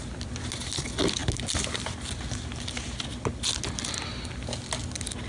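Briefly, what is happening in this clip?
Copper foil tape being peeled and pressed onto a plastic PDLC smart-film sheet.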